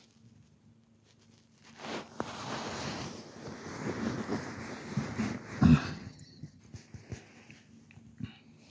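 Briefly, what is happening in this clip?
Intermittent rustling and rubbing as a hand strokes a cat's fur and the bedding close to the microphone.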